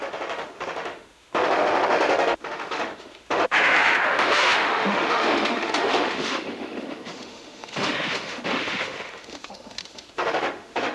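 Rapid bursts of machine-gun fire, several long bursts one after another with short pauses between them, heavier in the first half.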